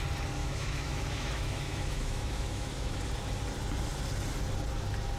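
Ground-beef burger patty sizzling steadily in hot oil in a nonstick frying pan, just pressed flat smash-burger style. A couple of louder crackles come near the end.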